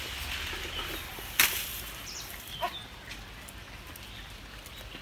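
Birds chirping now and then over a quiet rural background, with one sharp click about one and a half seconds in.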